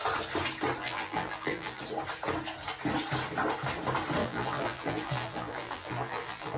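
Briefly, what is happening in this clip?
Water sloshing and splashing in a small basin around a cat sitting in bath water, a quick run of irregular splashes.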